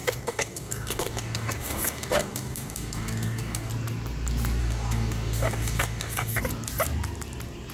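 Baby macaque giving short, high squeaks and whimpers, scattered through many small clicks. A low steady hum runs underneath and swells in the middle.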